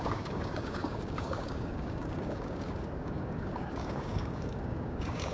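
Rush of flowing river water with scattered splashes from a hooked northern pike thrashing at the surface.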